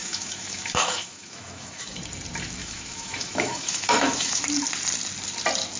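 Cumin seeds, green chillies and coriander powder sizzling in hot oil in a non-stick kadhai, stirred with a slotted spatula that knocks and scrapes against the pan. There is a sharp knock about half a second in, and a louder one about three and a half seconds in.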